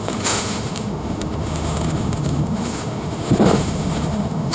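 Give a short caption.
Stiff waxed-linen groundsheet being unfolded by hand, rustling.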